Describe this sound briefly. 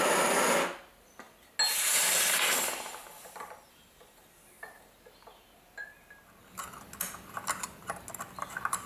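A metal pick scraping and clicking against the inside of a rusty old lighter body: a long run of small clicks and scrapes.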